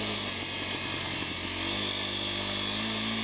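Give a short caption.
Honda NX250's single-cylinder four-stroke engine running as the motorcycle is ridden, its pitch rising and falling with the throttle a few times, over a steady rushing hiss of wind and tyres on the dirt.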